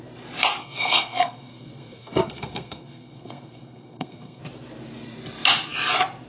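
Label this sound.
knife chopping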